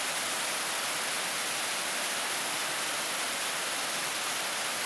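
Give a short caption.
Water rushing over a stone river weir and through rocky rapids, a steady loud rush.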